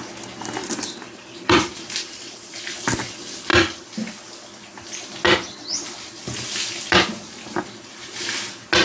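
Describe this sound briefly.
Flat-backed glass gems being set down one by one on a wooden board, each landing with a sharp click.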